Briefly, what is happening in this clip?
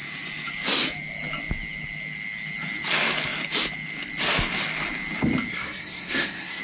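Night insects chirring steadily in two high pitches, with scattered knocks and a few short swishing sounds.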